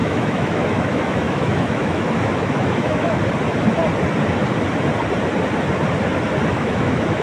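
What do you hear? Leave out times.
Steady rushing of a hill stream in spate, fast floodwater running without let-up.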